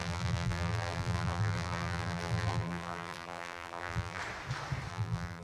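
Footsteps and shuffling with scattered low knocks from handheld microphones being moved, over a faint hiss that slowly fades.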